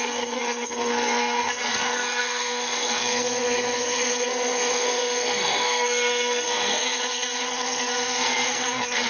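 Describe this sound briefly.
CNC router spindle whining steadily while a tapered ballnose bit mills a pocket in a block of Osage orange, with the rasp of the cut over the whine.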